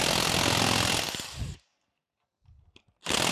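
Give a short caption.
Impact gun hammering at a stubborn bearing-cap screw on a cast-iron cane mill.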